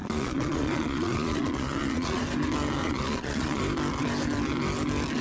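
A loud vehicle engine running with a deep, steady rumble.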